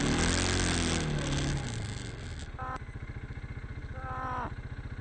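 Quad ATV engine revving while riding, then dropping to a steady, evenly pulsing idle about two and a half seconds in as the quad stops. A short human voice sounds briefly near the end.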